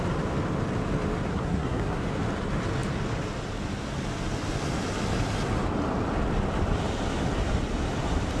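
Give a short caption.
Strong gusty storm wind buffeting the microphone, a loud steady rush that swells and eases a little.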